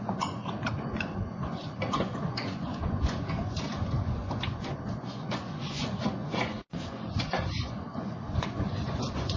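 Close-miked eating: roast duck meat and crisp skin being torn apart by hand and chewed, a steady run of small irregular crackles, clicks and mouth smacks.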